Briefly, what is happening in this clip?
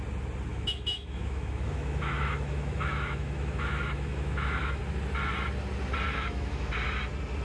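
Hitachi ZX170W wheeled excavator's diesel engine running steadily while the machine works its boom and arm.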